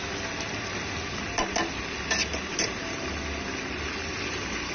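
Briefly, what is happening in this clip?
Chicken cooking in a pot over a wood fire, giving a steady sizzling hiss. A few sharp clicks or knocks cut through it.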